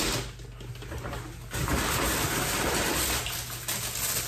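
Plastic grocery packaging and a carrier bag rustling and crinkling as shopping is lifted out and handled, starting with a single sharp knock and turning into a dense crackle of plastic from about two seconds in.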